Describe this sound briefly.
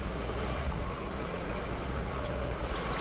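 Low wind rumble on the microphone.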